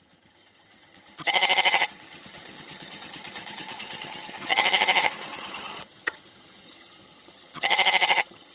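Domestic goats bleating: three short, wavering calls of about half a second each, roughly three seconds apart.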